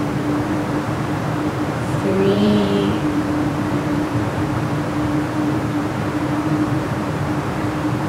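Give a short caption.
Steady background noise of heavy rain outside the building.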